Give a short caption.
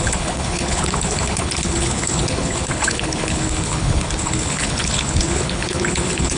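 Water trickling and bubbling in a small pond, with many small clicks and pops as bubbles rise and break at the surface.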